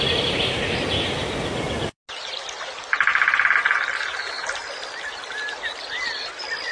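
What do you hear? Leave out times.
Wild birds singing and chirping, many quick chirps and trills.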